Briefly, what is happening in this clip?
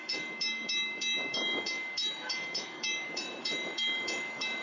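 Railroad grade-crossing warning bell ringing in rapid, even strokes while the crossing gates lower.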